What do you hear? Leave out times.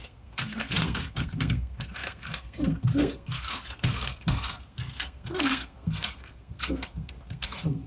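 Aluminium foil crinkling and crackling under the hands as it is pressed and smoothed flat onto a wet wooden board, wrinkles being worked out. An irregular, quick run of crackles and rustles.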